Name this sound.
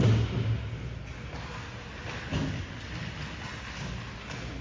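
basketball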